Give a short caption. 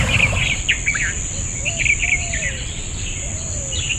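Jungle ambience: a steady high-pitched insect drone with birds chirping and calling all through.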